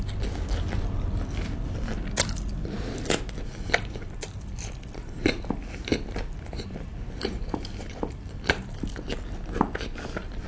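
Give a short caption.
Close-miked eating sounds: chewing and biting chicken biryani and chicken meat off the bone, with irregular wet mouth clicks and smacks.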